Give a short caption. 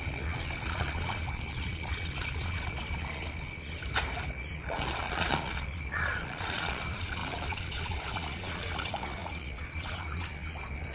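Cast net being hauled in by hand from the water, with water sloshing and trickling off the mesh. A steady high-pitched insect drone runs underneath.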